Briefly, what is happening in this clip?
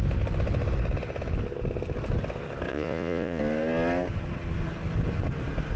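Moped engine revving up in rising sweeps and dropping back several times as the bike accelerates and eases off, over steady road and wind noise.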